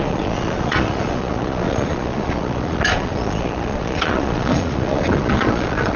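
A black bear's claws knocking and clinking against the rear door and latch of a metal truck-bed canopy as it paws at it trying to get in: about seven sharp, irregular knocks, several close together near the end, over a steady hiss.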